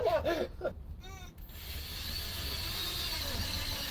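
Men laughing for the first second or so, then a steady whirring noise that sets in and grows gradually louder over the last two seconds.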